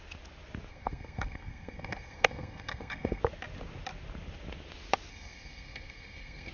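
Irregular taps and knocks of peeled eggplant strips and a paring knife being handled in a plastic bowl. The sharpest knock comes a little under two and a half seconds in, with a small cluster soon after and one more knock about halfway through.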